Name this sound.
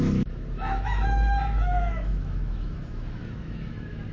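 rooster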